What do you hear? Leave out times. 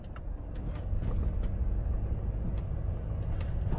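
Volvo FH truck's diesel engine and tyre noise heard inside the cab while driving at low town speed.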